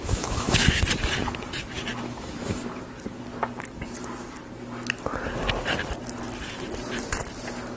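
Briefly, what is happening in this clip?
Close-miked chewing and mouth sounds of a man eating a sausage, egg and cheese bagel sandwich: irregular wet smacks, crackles and small clicks as he bites and chews.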